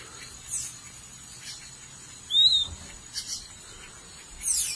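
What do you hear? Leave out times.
Forest ambience: a steady, thin high-pitched insect drone, with wild birds calling over it in short whistles.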